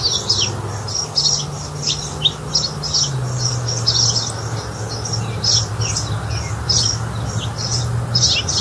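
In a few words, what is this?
bird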